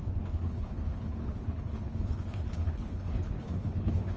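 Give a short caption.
Cabin noise of a moving intercity bus.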